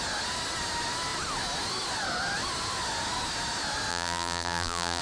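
FPV quadcopter's brushless motors and propellers whining loudly, the pitch dipping and climbing several times as the throttle changes.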